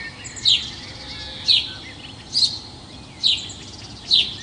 Hálkova, Česká Lípa - Ptáci / Birds
Česká Lípa city, housing estate Slovanka, morning birds singing from window of my home. Tascam DR-05x with build-in microphones, cutting in Audacity.
Severovýchod, Česká republika